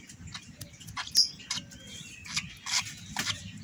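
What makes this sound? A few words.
lovebird chick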